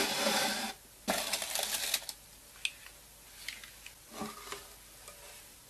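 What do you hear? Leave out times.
A wooden sliding-lid box being opened by hand. A knock comes first.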